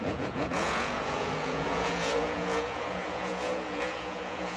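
Monster truck engine revving on a stadium dirt track after the truck has rolled over onto its roof, under a steady wash of crowd noise. A loud burst comes right at the start.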